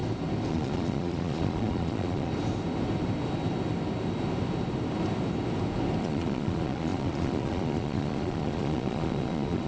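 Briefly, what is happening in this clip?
Airliner cabin noise on approach: a steady rush of engine and air noise with faint, constant high whining tones above it.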